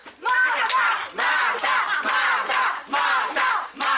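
A group of adults and children shouting and cheering together at the top of their voices, bursting in about half a second in, with hand claps throughout.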